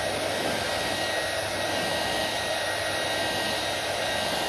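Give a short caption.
Handheld hair dryer running steadily as it blows on wet hair, with a faint whine in the airflow.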